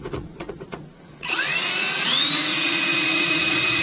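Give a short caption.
Ryobi cordless drill/driver driving screws into the stove-top trim.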